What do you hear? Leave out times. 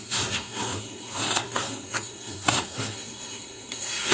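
The sharpened needle point of a circle cutter, ground to a V edge, is dragged round a pivot and scores a groove into a 0.8 mm sunmica laminate sheet.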